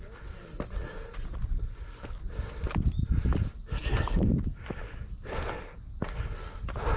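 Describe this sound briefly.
Footsteps of a runner climbing a steep bare granite rock slope, a steady series of steps.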